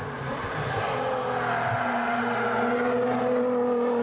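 Nissan GT-R's twin-turbo V6 engine running hard at speed, a loud, steady note that climbs slowly in pitch.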